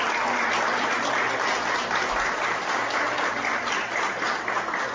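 A small congregation applauding: dense, steady hand clapping that eases off slightly toward the end.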